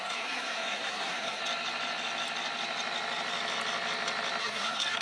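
Countertop electric can opener running with a steady motor hum as it turns a can of tomatoes. The hum stops suddenly at the end.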